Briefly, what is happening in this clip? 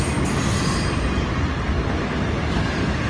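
Intermodal freight train of double-stack container well cars rolling past close by.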